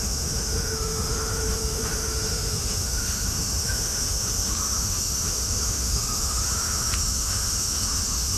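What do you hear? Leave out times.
Steady, high-pitched insect chorus.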